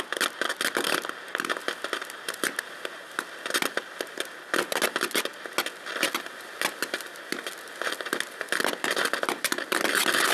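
Ground fountain firework spraying sparks with a dense, irregular crackle of sharp pops, thinning out near the end.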